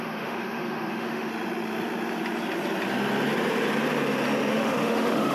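JCB 3DX backhoe loader's diesel engine running steadily. It grows louder and deeper from about halfway through as the machine works the soil.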